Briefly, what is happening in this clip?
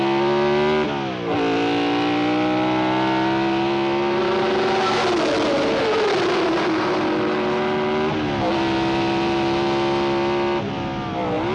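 1960s Formula One racing car engines revving hard and passing close. The pitch climbs through the gears, drops sharply and climbs again, over and over, with one long falling sweep as a car goes by.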